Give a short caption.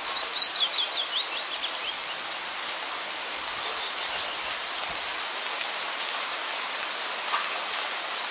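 Steady gentle rain falling and dripping.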